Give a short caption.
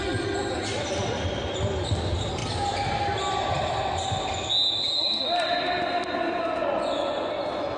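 Handball being bounced on a hard sports-hall floor during play, with sneakers squeaking on the court and players calling out, all echoing in a large hall.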